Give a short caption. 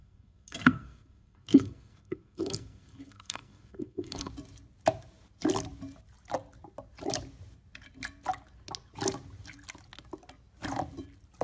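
Hands squeezing and pressing slime, making wet squishing sounds with crackling and popping clicks.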